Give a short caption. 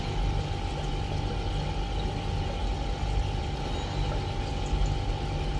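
Steady running water-and-motor noise of an aquarium filter or pump: a low rumble and a constant whine, with water trickling over it.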